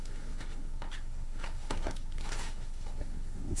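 Foil wrapping and a cardboard box rustling and crinkling as a trading card pack is handled and lifted out, in scattered small clicks and rustles.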